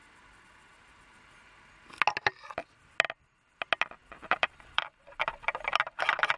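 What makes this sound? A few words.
vehicle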